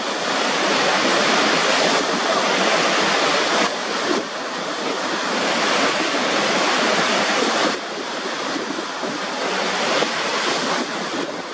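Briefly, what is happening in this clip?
Steady, full rush of a waterfall cascading over rock.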